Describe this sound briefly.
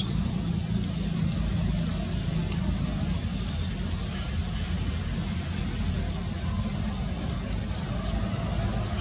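Steady chorus of insects: a continuous high-pitched trill at two pitches, over a low rumble, with a few short chirps late on.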